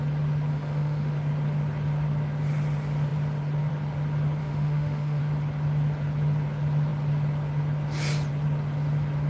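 A steady low hum holds at one pitch throughout, with a brief soft hiss about seven and a half seconds in.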